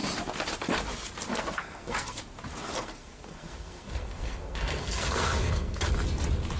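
Rustling, scraping and light clicks of a fine metal mesh being spread out over the ground by hand, with a low rumble on the microphone from about three and a half seconds in.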